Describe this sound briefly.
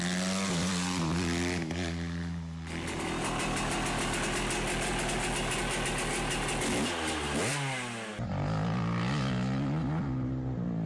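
Dirt bike engines revving and running in a string of short clips, the pitch rising and falling with the throttle.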